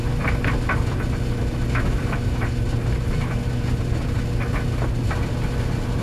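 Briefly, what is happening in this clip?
Commercial stacked tumble dryers running: a steady motor and fan hum with a low rumble, and frequent irregular light clicks and taps from the load tumbling in the drum.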